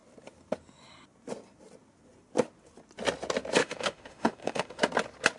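Cardboard action-figure box and its plastic tray being handled and opened: a few scattered clicks and rustles, then a dense run of crackling clicks from about three seconds in.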